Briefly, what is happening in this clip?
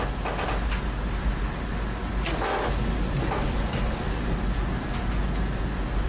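Hands handling and pressing a clay sculpture: a few brief rustling, scraping noises.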